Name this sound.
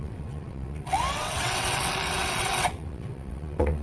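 cordless drill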